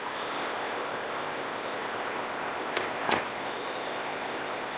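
Steady rushing background noise, with two short clicks about three seconds in and a faint steady high whine.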